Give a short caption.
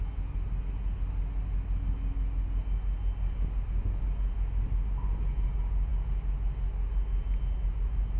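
Steady, loud low rumble heard aboard a moving boat: its engine running as it crosses the harbour, with water and wind noise mixed in.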